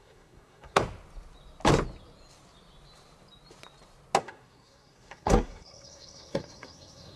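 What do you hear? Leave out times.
Land Rover Defender doors being shut: several solid metal thunks.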